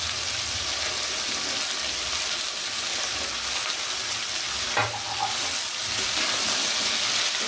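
Mixed vegetables (cauliflower, potato, carrot, green beans) sizzling as they fry in oil in a karai, stirred with a metal spatula. A single sharp knock about four and a half seconds in.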